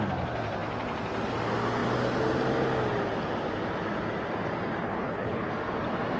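Steady street traffic noise with vehicles driving by, and a car horn honking at a stoplight, typical of a driver distracted at the light.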